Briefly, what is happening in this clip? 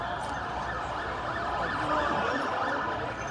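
A fire engine's siren wailing.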